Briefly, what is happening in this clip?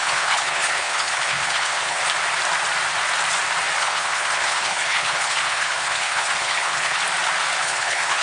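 Steady rain falling: an even, bright hiss with occasional sharp drop ticks, unchanging throughout.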